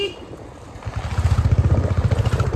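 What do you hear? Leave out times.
Royal Enfield Bullet motorcycle's single-cylinder engine running on the move.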